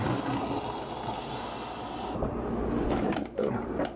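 Tap water running from a kitchen faucet into a hydration bladder as it is filled, a steady hiss that thins out a little past halfway and fades near the end, with a few light knocks of handling.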